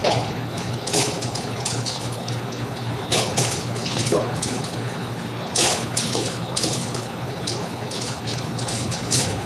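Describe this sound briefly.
Mahjong tiles clicking and clacking as players draw them from the wall and set or discard them on the table, irregular clicks with several louder clacks. A steady low hum runs underneath.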